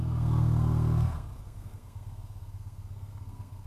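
BMW Airhead air-cooled flat-twin motorcycle engine running at steady revs under throttle, then dropping off about one and a half seconds in as the throttle closes, leaving a quieter low engine note.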